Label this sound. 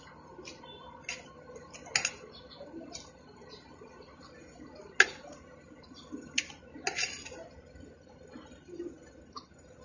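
spoon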